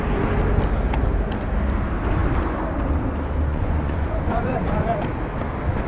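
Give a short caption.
Steady road traffic noise with wind rumbling on the microphone.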